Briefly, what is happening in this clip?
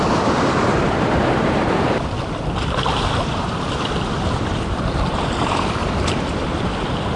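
Sea surf washing and surging over a rocky shore.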